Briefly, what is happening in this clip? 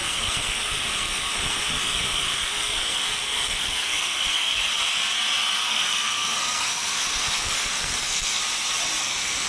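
ATLAS band sawmill running, its motor and spinning blade giving a steady loud hiss with a high whine.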